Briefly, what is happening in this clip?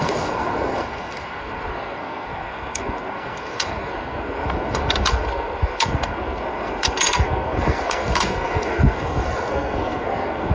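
Wind on the microphone and the rustle of clothing and grass.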